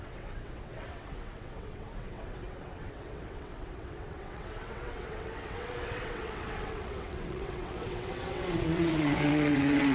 Scarborough District, UK - Motorcycle Road Racing 2016 ... Gold Cup ...
Senior practice ... 1000cc Mere Hairpin ... Oliver's Mount ... Scarborough ... open lavaliers clipped to baseball cap ...